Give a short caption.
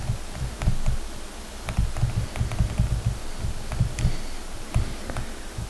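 Stylus tapping and scraping on a tablet screen during handwriting: scattered light clicks over irregular soft low thumps.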